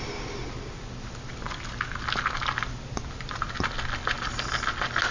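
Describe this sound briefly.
A paintbrush whisked in a small plastic cup of soapy watercolour, frothing it into bubbles.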